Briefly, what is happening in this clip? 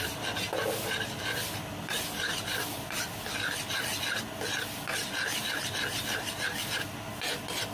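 Metal spoon stirring and scraping a thick glutinous rice flour paste around a small aluminium pot, in quick rhythmic scraping strokes with a metallic ring, pausing briefly now and then.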